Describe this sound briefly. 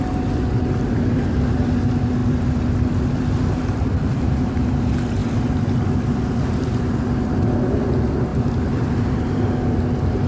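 Large passenger ship's engines and propellers running as it moves off: a steady low rumble with a steady hum, over the churning of its propeller wash against the quay and wind on the microphone.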